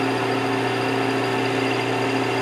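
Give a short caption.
Metal lathe running under power with a steady gear whine while the tool bit takes a turning cut on a small bar.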